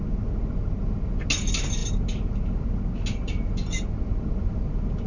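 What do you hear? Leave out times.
Car engine idling steadily, heard from inside the cabin.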